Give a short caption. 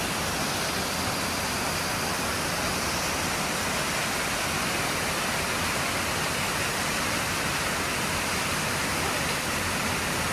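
Steady, unbroken rush of water falling over rocks, a waterfall or cascade on a mountain stream.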